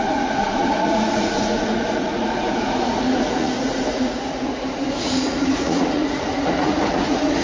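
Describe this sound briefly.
E217-series electric train pulling away from a station: its traction motors give a whine that climbs steadily in pitch as it gathers speed, with wheels clacking over rail joints as the cars roll past.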